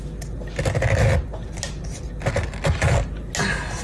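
Pineapple corer being twisted down into a pineapple, its blade crunching and scraping through the fruit in several crackly bursts with sharp clicks.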